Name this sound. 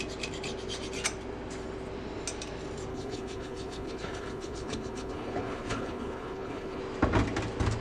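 drill press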